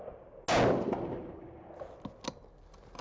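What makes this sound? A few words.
rifle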